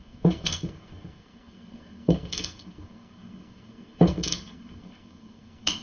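Ratchet wrench clicking in short metallic bursts about every two seconds, with a quick double click near the end, as the cylinder bolts of a two-stroke motorcycle engine are tightened to torque.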